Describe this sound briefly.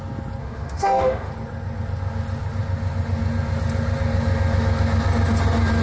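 Diesel-electric freight locomotive approaching and drawing alongside, its engine rumble growing steadily louder.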